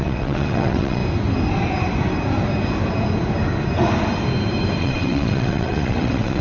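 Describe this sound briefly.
Jet engines of a taxiing Air Algerie Airbus A330-200, its General Electric CF6-80 turbofans at low thrust.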